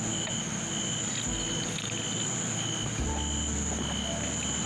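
Night insects chirping: a steady high trill with a lower chirp pulsing on and off about twice a second.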